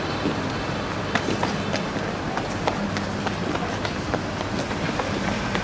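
Quick, irregular footsteps on a city pavement, a few steps a second, over a steady low street hum.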